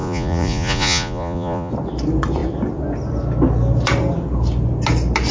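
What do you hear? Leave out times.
Metal spoon clinking and scraping against a dinner plate while rice and chicken are scooped up. There are a few sharp clinks.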